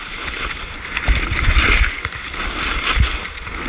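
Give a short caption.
Carving turns down a packed-snow ski run: edges scraping the snow in repeated swells of hiss, with low thumps as bumps jolt the camera.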